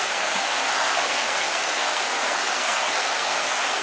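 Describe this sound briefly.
Steady, even rushing noise with no distinct calls, tones or knocks.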